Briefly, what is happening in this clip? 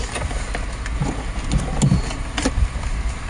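Scattered light clicks, knocks and rustling from cables and plastic dashboard trim being handled.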